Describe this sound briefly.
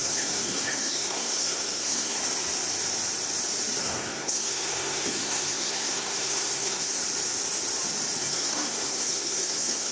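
Automatic carton packing line running: a steady high hiss over a constant machine drone.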